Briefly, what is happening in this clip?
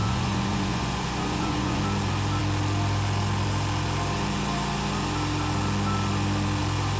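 Zero-turn riding lawn mower engine running steadily.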